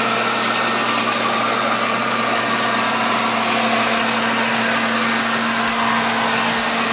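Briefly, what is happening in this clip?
Robot vacuum running as it cleans: a steady motor and fan whir with a constant two-tone hum.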